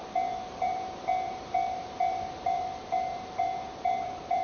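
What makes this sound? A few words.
level crossing bell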